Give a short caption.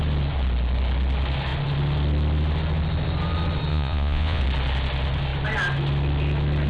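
Volvo 7700A articulated city bus engine running loudly under way, heard from inside the passenger cabin, its low note shifting up and down in steps.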